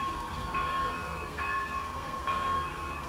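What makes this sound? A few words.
steam whistle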